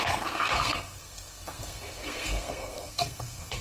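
A metal spoon stirs and scrapes frying onion-tomato masala in a clay pot. The scraping is loudest in the first second, and a few sharp clicks of the spoon against the pot come near the end.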